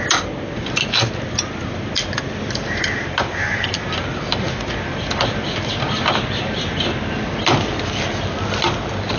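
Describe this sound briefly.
Scattered sharp metallic clicks and clinks of spanners and a pipe wrench on the fittings of an old diesel engine under repair.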